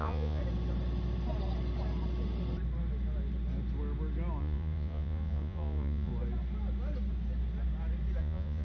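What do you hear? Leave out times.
Towable rental generator running with a steady low engine drone and a few steady tones above it, heard up close. Faint voices and movement sounds lie under it.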